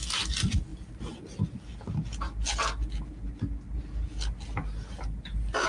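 A small craft iron sliding back and forth over parchment paper, making irregular scratchy rubbing strokes as it presses napkin tissue onto a paper tag. A louder rustle comes near the end.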